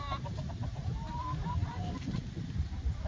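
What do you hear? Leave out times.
Domestic hens clucking.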